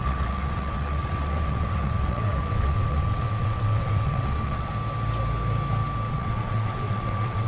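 Steady low rumble with a constant high whine running through it, like a machine running nearby; no goose calls stand out.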